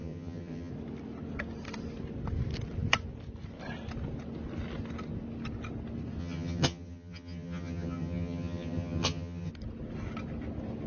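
Hands loading twigs into and fitting pieces of a folding steel stick-burning camp stove: scattered sharp clicks and light metallic clatters, the loudest about six and a half seconds in, over a steady low hum.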